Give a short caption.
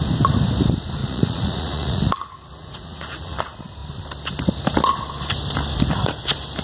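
Pickleball rally: sharp, hollow pops of paddles striking a plastic pickleball, and the ball bouncing on the concrete court.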